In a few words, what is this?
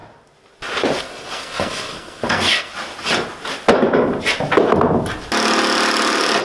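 power driver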